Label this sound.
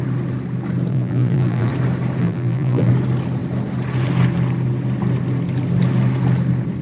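engine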